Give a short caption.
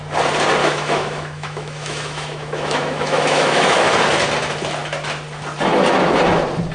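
Lump charcoal pouring from a plastic bag through a nozzle into a barrel reactor: a steady rattling trickle.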